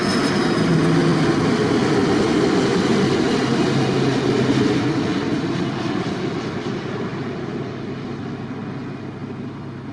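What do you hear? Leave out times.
China Airlines Airbus A330-300 on final approach passing low overhead: its twin turbofan engines whine, with high tones gliding slowly down in pitch as it nears.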